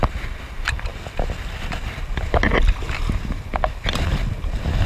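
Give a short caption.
Metal forceps bouncing against a GoPro's plastic housing: scattered sharp clicks.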